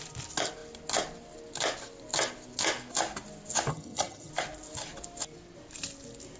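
Kitchen knife chopping green onions on a bamboo cutting board: sharp knocks of the blade on the wood about twice a second, thinning out near the end.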